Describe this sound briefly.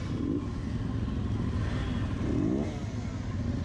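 Several motorcycle engines running close by, a Royal Enfield Himalayan's 411 cc air-cooled single-cylinder among them.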